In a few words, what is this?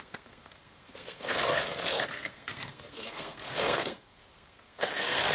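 toy train motor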